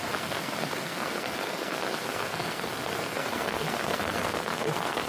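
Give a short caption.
Steady rain falling as an even hiss.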